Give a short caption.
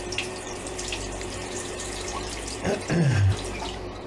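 Tap water running and splashing into a bathroom sink, as when a straight razor is rinsed during a shave.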